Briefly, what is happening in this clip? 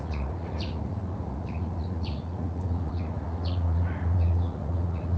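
Birds calling outdoors.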